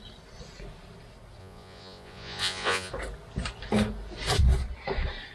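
Plastic clicks, knocks and rattles as a raw-water pump is twisted and lifted out of its housing. It is quiet at first, then a run of short handling sounds from about halfway, with a couple of dull thumps towards the end.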